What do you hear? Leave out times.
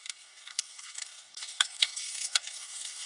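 Tissue paper wiping water-based stain over a bare wooden guitar body: a soft, wet rubbing with scattered light clicks.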